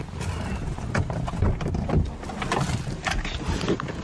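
Low rumble inside a car with a string of irregular knocks and clicks, the loudest about one and a half seconds in and another about two seconds in.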